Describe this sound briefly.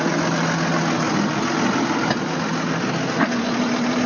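John Deere 6215R tractor's six-cylinder diesel engine running steadily as it pulls a fertiliser spreader across a field.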